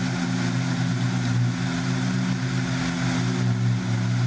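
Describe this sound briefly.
Diesel engine of a tracked concrete-finishing machine running steadily.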